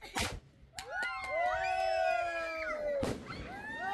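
Firework bangs: a sharp, loud one about half a second in and another just after three seconds, with several overlapping high-pitched calls in between.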